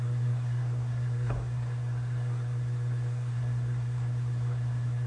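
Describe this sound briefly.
Steady electrical hum with an occasional click.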